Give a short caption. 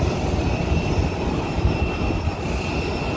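Jet airliner engines running at idle thrust on taxi.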